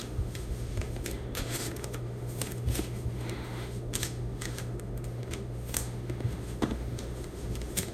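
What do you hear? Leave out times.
Trading cards, plastic card sleeves and packaging being handled on a table: an irregular run of sharp clicks and snaps with light rustling, over a low steady hum.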